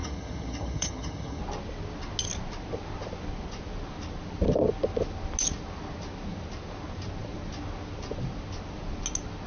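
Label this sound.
spoon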